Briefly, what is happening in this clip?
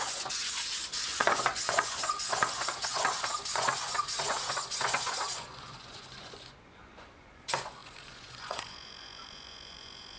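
Hobby micro servos of a small four-legged chopstick-legged robot buzzing and clattering as it walks, its feet tapping rapidly on a wooden tabletop.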